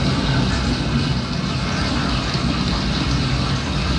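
Recorded thunderstorm ambience from the Thunderspace sleep app, played through a bass-boosted speaker: steady rain with a deep, continuous low rumble of thunder.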